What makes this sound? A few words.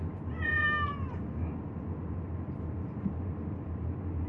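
cat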